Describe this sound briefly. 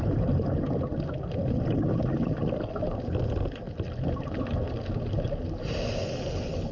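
Scuba diver breathing through a regulator under water.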